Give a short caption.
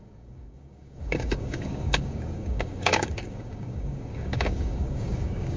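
Steady low rumble inside a car cabin.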